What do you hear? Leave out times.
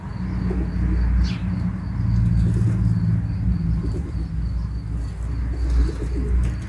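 Domestic white pigeons cooing now and then over a steady low rumble.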